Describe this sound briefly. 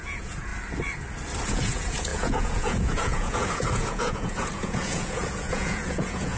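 Labrador retriever panting, with scattered small knocks and rustles.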